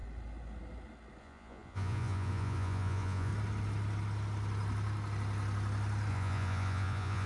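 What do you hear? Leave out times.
Diesel engines of heavy farm and earthmoving machinery running steadily.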